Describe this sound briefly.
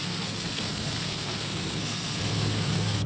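Inside a truck's cab while driving: a steady low engine hum and road rumble.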